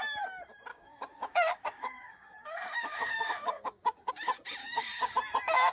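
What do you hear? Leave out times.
Gamefowl roosters crowing, one call after another and often overlapping, with clucking between the crows.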